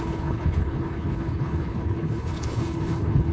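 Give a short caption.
Low steady rumble inside the cabin of a 1997 Lincoln Town Car as it slows to a stop.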